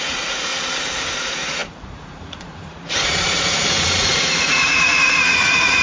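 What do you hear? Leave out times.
Cordless drill with a long twist bit boring out the old handle wood from the eye of a Hults Bruk axe head, run in repeated bursts of a steady whine.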